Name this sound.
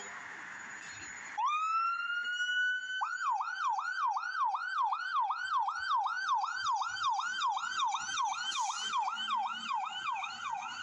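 fire engine siren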